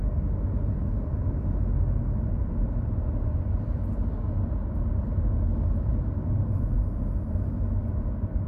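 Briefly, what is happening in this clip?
Car in motion, heard from inside the cabin: a steady low rumble of tyre and engine noise.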